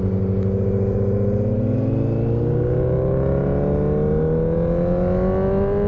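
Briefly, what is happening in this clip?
Motorcycle engine under way.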